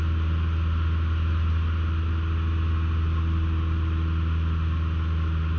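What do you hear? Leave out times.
Cessna 152's four-cylinder Lycoming engine and propeller droning steadily in the cockpit, a deep even hum.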